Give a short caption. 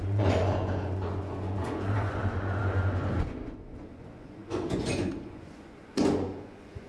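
DEVE hydraulic elevator's drive humming steadily.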